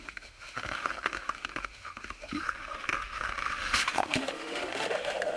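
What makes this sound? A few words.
water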